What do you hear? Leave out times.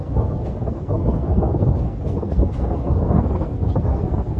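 Wind buffeting the microphone.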